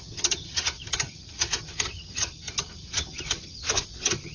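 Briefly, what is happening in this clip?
An orange ratchet strap is cranked tight over a ladder stand on an ATV rack.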